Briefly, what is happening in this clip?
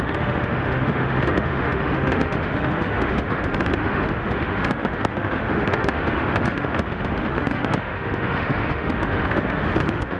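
Heavy wind noise buffeting the microphone of a motorcycle-mounted camera at road speed, with a Yamaha TDM's parallel-twin engine running underneath.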